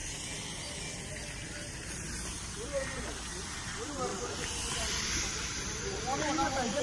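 Steady hissing rush of a bus on fire, burning fiercely, with people's voices joining in from about halfway through and most present near the end.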